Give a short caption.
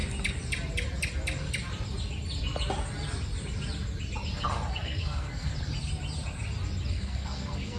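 Birds chirping.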